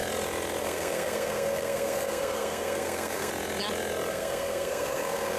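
Backpack leaf blower's engine running steadily, a constant drone that doesn't change in pitch.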